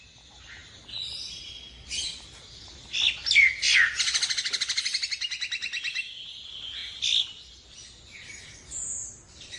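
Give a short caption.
Common myna calling: a varied string of chattering notes, squawks and rapid clicking rattles in bursts with short pauses between them.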